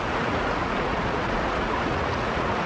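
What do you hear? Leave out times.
River water rushing steadily over stones in a constant, even rush.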